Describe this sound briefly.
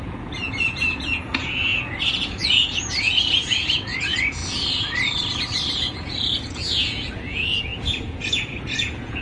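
Songbirds chirping.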